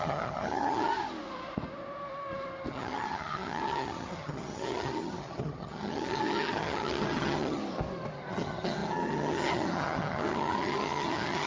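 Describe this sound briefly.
Drift cars' engines revving hard, their pitch sweeping rapidly up and down as the throttle is worked, over a constant hiss of rear tyres spinning and squealing in smoky donuts.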